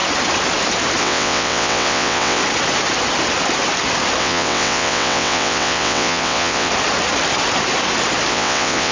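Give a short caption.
Small waterfall on a rocky mountain stream, water splashing steadily over the rocks in an even, unbroken rush.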